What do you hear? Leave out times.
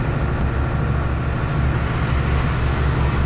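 Inside the cab of a 38-tonne lorry driving on a snowy road: the diesel engine's steady low drone.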